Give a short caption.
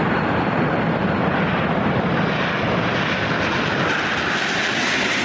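Jet engines of Northrop F-5E Tiger II fighters, each with twin J85 turbojets, running at takeoff power as the jets roll down the runway and lift off.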